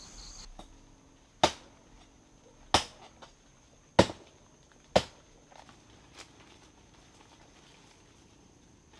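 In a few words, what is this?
insects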